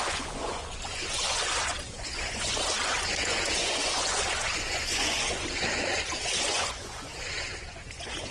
A big industrial boat is passing by on the Seine river, by night. We don't see anything but we ear it.
Muids, France, 20 September 2016, ~21:00